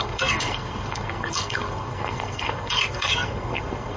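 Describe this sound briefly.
Close-miked chewing of a mouthful of rice and garlic-fried pork: soft, wet mouth clicks at irregular moments.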